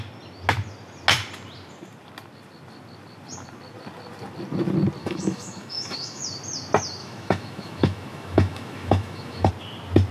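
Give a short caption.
A machete chopping into wooden stakes.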